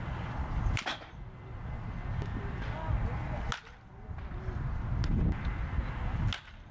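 Wooden baseball bat hitting pitched balls in a batting cage: three sharp cracks about three seconds apart, one per swing.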